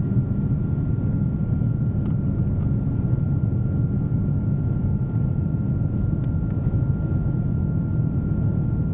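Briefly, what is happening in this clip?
Boeing 777-200 jet engines heard from inside the cabin.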